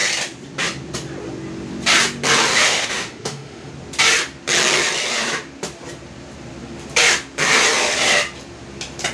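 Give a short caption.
Packing tape being run off a handheld tape-gun dispenser onto a cardboard box.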